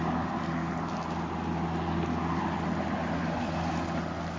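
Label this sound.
lawn mower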